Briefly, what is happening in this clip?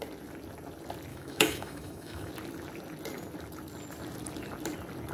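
Papaya in coconut milk (ginataang papaya) bubbling at a boil in a pot, a steady low bubbling. Three sharp clicks sound over it.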